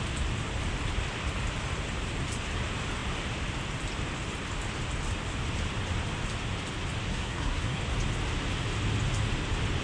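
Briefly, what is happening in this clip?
Steady rain falling, with a low rumble underneath and a few faint drop clicks.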